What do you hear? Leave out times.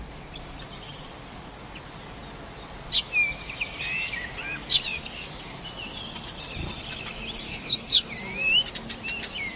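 Small songbirds chirping and twittering in several bouts, quick rising and falling whistled notes, over a faint steady hiss.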